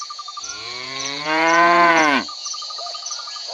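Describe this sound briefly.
Cows mooing.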